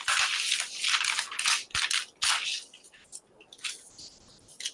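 Sheets of paper being handled and rustled on a desk: a quick run of crisp crackles for the first two and a half seconds, then a few faint scattered ticks.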